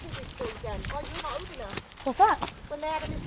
Walk Three: Muga and swimming pool
UK, 4 October 2010